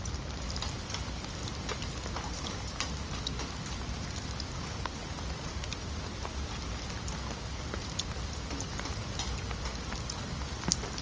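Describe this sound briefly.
Rain falling on wet stone paving slabs and into shallow puddles: a steady patter of drops with a few louder single splashes scattered through.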